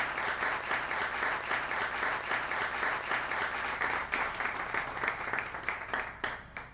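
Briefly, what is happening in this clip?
A small audience applauding.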